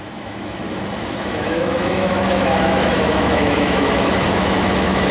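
A CC 206 diesel-electric locomotive (GE C20EMP) hauling a passenger train in along the platform. Its engine hum and the train's rumble grow louder from about a second in and then hold steady as the locomotive goes by.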